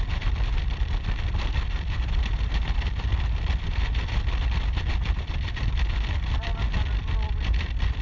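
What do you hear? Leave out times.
Motorcycle cruising steadily on the road: a low, even engine rumble under heavy wind rush buffeting a helmet-mounted microphone.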